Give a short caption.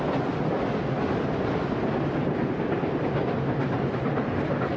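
DM&IR 332, a 1906 2-8-0 Consolidation steam locomotive, chugging hard up a grade with loud, rapid exhaust.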